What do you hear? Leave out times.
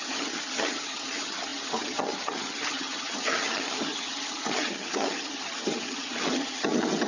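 Bitter gourd and meat sizzling as they fry in ghee in a steel pan, with a steady hiss and a slotted metal spoon stirring and scraping against the pan now and then.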